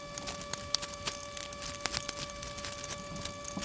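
A wrench turning the threaded centre nut on a touch lamp's metal base, with scattered small clicks and metallic ticks as the tool and base are handled. A faint steady tone runs underneath.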